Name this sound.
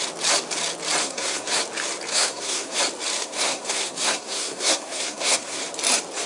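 hand saw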